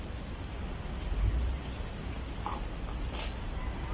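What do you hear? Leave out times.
Birds calling outdoors.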